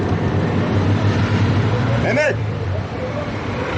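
Street traffic noise with a motor vehicle engine running close by, a steady low hum that is strongest around the middle. A short burst of a man's voice comes in about halfway through.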